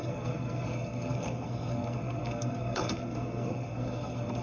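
Hand screwdriver tightening the mounting screws of a card reader into a vending machine door panel: faint scratchy ticks and clicks, one sharper click about three seconds in, over a steady low hum.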